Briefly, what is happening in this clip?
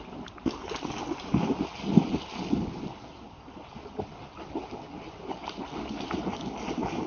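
Alaskan malamute wading and splashing through shallow floodwater, in several spells of sloshing with quieter gaps between.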